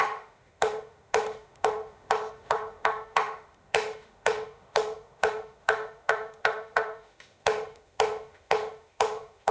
Savaii; Samoa, tapa making, recorded by VJ Rhaps